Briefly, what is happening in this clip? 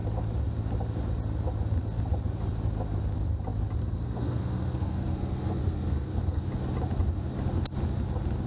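Toyota BJ40 Land Cruiser's diesel engine running steadily while driving, with low road and wind rumble.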